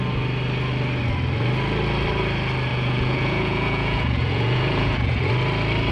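Small motor scooter's engine running as it rides off slowly, getting a little louder in the second half.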